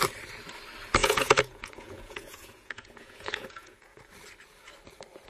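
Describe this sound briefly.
Muffled water noise from a camera in a waterproof housing during spearfishing in shallow reeds: irregular swishes and scrapes.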